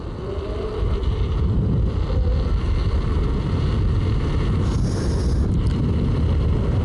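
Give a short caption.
Wind buffeting the microphone of an electric unicycle rider speeding up on open road.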